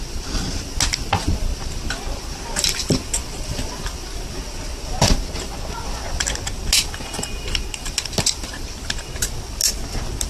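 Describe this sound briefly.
The foil laminate pouch and inner layers of a phone's lithium-ion battery crinkling and crackling as they are peeled and torn apart by hand, with irregular sharp clicks and snaps.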